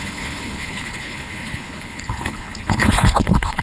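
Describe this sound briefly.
River rapids ride raft drifting through a calm stretch of channel: faint steady water and ride ambience with a few light ticks.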